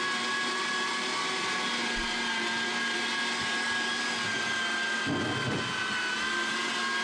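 Electric meat grinder running steadily with a motor whine as chicken meat is fed through and minced. The whine dips slightly about five and a half seconds in, just after a short burst of lower, rougher noise.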